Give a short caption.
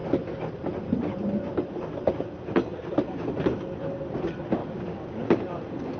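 Metre-gauge passenger coaches rolling slowly past, their wheels clicking over the rail joints.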